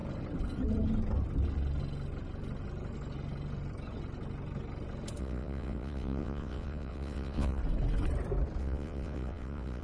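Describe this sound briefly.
Land Rover engine running at crawling pace over a rocky track, a steady low rumble.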